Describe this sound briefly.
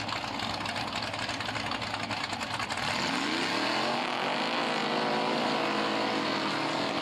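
A 1950s Chevrolet's engine idles roughly.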